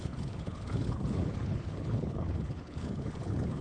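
Outboard fishing boat under way at trolling speed: a steady low drone of motor and water, with wind buffeting the microphone.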